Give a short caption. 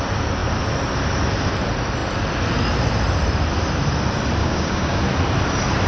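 Steady background rumble of road traffic and railway noise.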